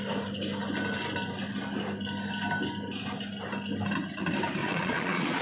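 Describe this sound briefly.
Motor-driven roller clay crusher running with a steady hum.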